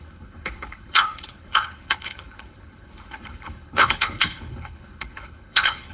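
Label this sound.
cordless drill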